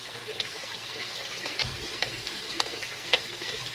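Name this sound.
sizzling meat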